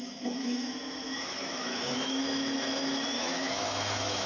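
Four brushless quadcopter motors (Sunnysky X2212 980Kv) with propellers spinning up as the throttle is slowly raised toward 25% for compass-motor calibration, a whine rising in pitch that settles into a steady hum near the end. A brief high-pitched tone sounds right at the start.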